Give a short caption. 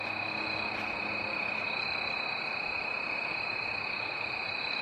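Steady high-pitched insect trill at dusk.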